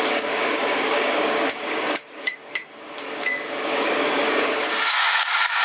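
Ball-peen hammer striking a drift set in a hole in red-hot mild steel on an anvil, driving it through to reopen a punched hole that has gone distorted and too small. The strikes come unevenly, a cluster in the middle and another near the end, some leaving a short metallic ring.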